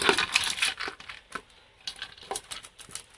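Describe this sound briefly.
A dog nosing, pushing and picking up a plastic tub on paving stones.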